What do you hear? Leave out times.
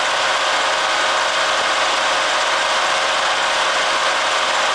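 Vertical milling machine running steadily: an even mechanical noise with a constant whine that does not change.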